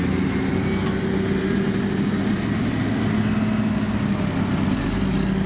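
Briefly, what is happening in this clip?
Heavy diesel engines of oilfield rig-moving trucks running steadily, their pitch drifting slightly up and down.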